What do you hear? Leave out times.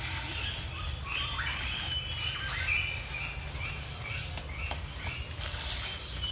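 Birds calling.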